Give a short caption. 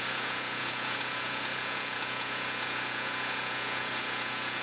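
Small portable camping generator's engine running steadily under light load.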